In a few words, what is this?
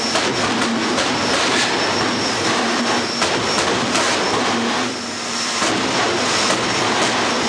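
jet engine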